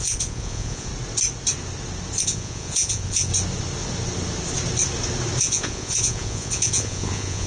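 Grooming scissors snipping a curly-coated dog's hair around its head: short, sharp snips at an irregular pace, roughly one to two a second, sometimes in quick pairs, over a steady background hum.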